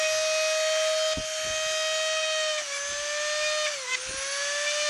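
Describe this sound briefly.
Handheld rotary tool (mini-drill) running at high speed with a steady whine.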